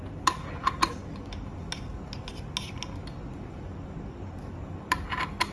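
Light mechanical clicks and taps from coffee gear being handled, a few spaced apart early on and a quick cluster of them about five seconds in.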